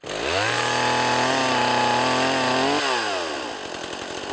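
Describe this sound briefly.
Stihl MS 180 C two-stroke chainsaw being pull-started warm, after it was already run earlier that day.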